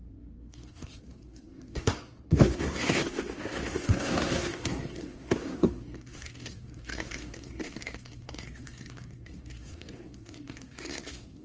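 Plastic packing material and shrink wrap crinkling and rustling as a shrink-wrapped book is lifted out of a cardboard shipping box. There are sharper crackles about two, two and a half and five and a half seconds in, and the rustling dies away shortly before the end.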